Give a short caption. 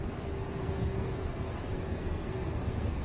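Boeing 747 cabin noise while taxiing: a steady low engine hum heard through the cabin.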